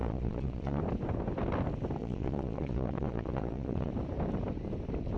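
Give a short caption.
Strong wind buffeting the microphone.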